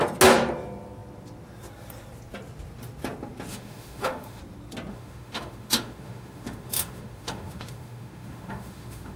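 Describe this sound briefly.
Scattered clicks and knocks of hand tools and metal hardware.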